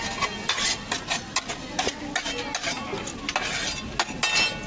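A metal spoon stirring and scraping on steel cookware, giving irregular sharp clinks, some with a short ring.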